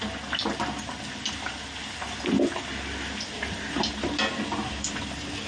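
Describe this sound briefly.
Pendki dumplings deep-frying in a kadhai of hot oil: a faint, steady sizzle, with scattered light clicks and taps of a wire skimmer against the pan.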